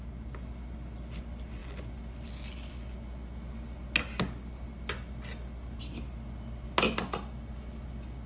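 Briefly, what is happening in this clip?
Chef's knife cutting through mango flesh on a wooden cutting board: soft scraping and rubbing, broken by sharp knocks on the board.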